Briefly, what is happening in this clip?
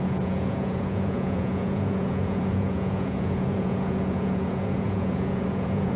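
Steady rush of air with a constant low hum inside an automotive paint spray booth: the booth's ventilation fans running.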